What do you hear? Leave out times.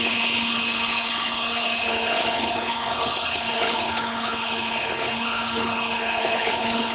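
Electric immersion (stick) blender running steadily at one speed, its blade head submerged and blending thin tamarind chutney in a steel pot, with a steady motor whine.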